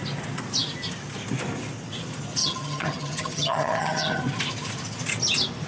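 Belgian Malinois puppies whimpering: short high squeaks scattered through, and a louder whining yelp about three and a half seconds in.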